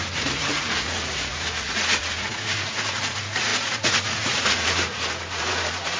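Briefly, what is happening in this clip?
Plastic packaging crinkling and rustling in quick, irregular crackles as a large display panel is pulled out of its plastic bag and its protective wrap is handled.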